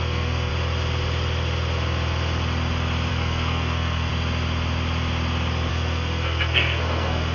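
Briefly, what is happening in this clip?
Cessna 182's piston engine and propeller droning steadily at climb power, heard inside the cockpit.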